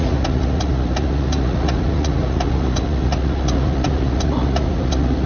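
Car engine idling with a low steady hum while the indicator relay ticks evenly, about three clicks a second.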